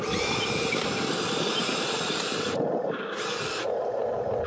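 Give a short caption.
Electric motors and gearing of a 1:20 scale Diecast Masters CAT 330D L all-metal RC excavator whining as the boom, arm and bucket work and the upper body swings, stopping and starting several times, with a few sharp clicks.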